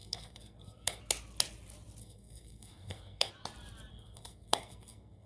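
Hands shaping chicken and chana dal kabab patties over a steel bowl, with a few sharp, irregular taps and clicks.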